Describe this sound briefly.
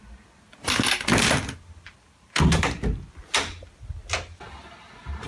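Door being opened by hand, with clunks and knocks of handling.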